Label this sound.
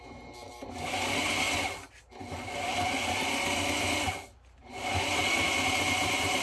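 sewing machine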